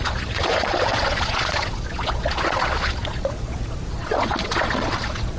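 Water splashing in several irregular bursts as a hooked fish thrashes at the surface close to the bank, over a steady low wind rumble.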